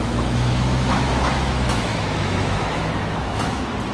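Room noise of a busy shop: a low hum that swells about half a second in and eases off near the three-second mark, with a few light clicks.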